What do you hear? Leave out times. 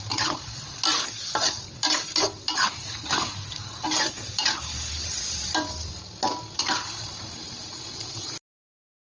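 Metal spatula stirring and scraping through sambal frying in a wok, with repeated sharp clicks of the spatula against the pan over a steady sizzle.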